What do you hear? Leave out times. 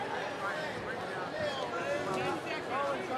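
Fight crowd, many voices shouting and talking over one another at an even level during a clinch.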